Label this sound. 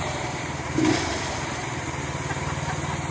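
small engine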